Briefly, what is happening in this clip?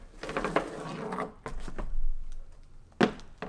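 Handling noise from unpacking laptop power supply bricks.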